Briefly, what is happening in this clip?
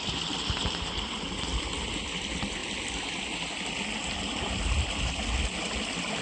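Water spilling steadily over a small concrete weir into a pool: a continuous rushing splash.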